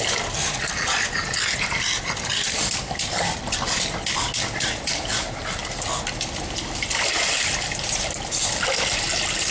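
A small dog yelping and whimpering in many short, sharp cries, most of them in the first half and a longer one about seven and a half seconds in, with water splashing faintly in a backyard spa.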